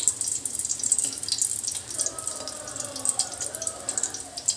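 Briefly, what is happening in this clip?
Battered bread fingers deep-frying in hot oil in a steel kadhai: a steady dense crackle and sizzle of the oil.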